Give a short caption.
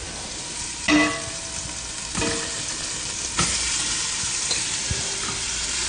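Chunks of raw meat sizzling as they are tipped into hot ghee in a stainless-steel pot.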